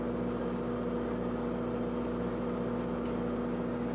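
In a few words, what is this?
boat engine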